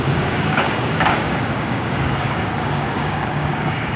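City street traffic: a steady low hum of vehicle engines over road noise, with two short sharper sounds about a second in.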